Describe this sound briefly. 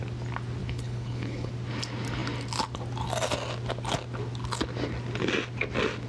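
A crisp wafer bar being bitten and chewed right at the microphone.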